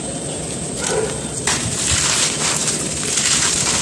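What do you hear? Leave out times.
Dry, crumbly dirt clods squeezed and broken apart by hand: continuous gritty crunching and crackling, with grains and dust pouring back onto the pile.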